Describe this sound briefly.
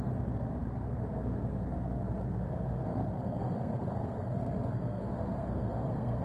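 Inside a Santiago Metro Line 6 AS-2014 train running at speed through the tunnel: a steady rumble of wheels on rail with a low motor hum.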